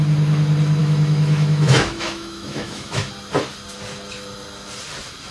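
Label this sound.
microwave oven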